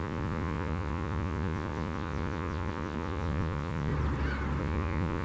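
A flock of gulls calling over the steady rush of river water, with a quick run of high, falling notes about one and a half seconds in.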